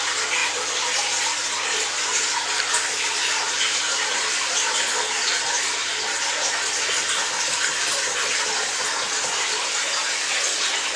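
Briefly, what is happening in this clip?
Steady running, splashing water from the fish tank's water circulation, at an even level throughout, with a faint steady low hum underneath.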